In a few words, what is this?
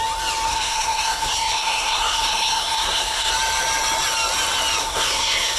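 RC car motor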